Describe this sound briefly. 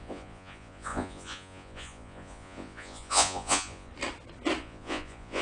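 Chewing a mouthful of chicken biryani eaten by hand: a steady run of faint, short mouth clicks.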